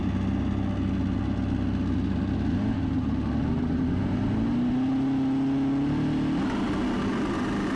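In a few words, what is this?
motorcycle engine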